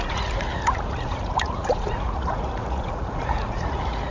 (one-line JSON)
{"title": "Fisksätra Holme - Sur le bord de l'ïle", "date": "2013-04-30 13:34:00", "description": "Sur le bord de l'île, on entend toujours en fond les voitures. Parfois aussi des bateaux et régulièrement le train.", "latitude": "59.30", "longitude": "18.25", "altitude": "9", "timezone": "Europe/Stockholm"}